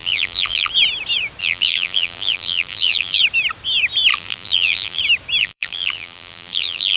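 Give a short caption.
A flock of young Barnevelder chicks peeping continuously in many short, high, falling chirps that overlap one another.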